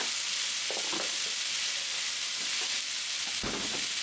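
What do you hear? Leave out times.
Potatoes, onions and pork frying in oil in a frying pan: a steady sizzle with scattered sharp pops and crackles.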